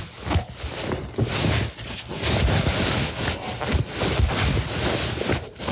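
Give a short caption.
Foam squishy toys squeezed and turned in the hands over a fabric bedspread: quiet, irregular rustling and soft crackling of foam against fingers and cloth, with a few brief lulls.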